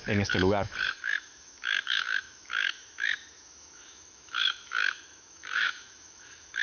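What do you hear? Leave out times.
Toucans calling.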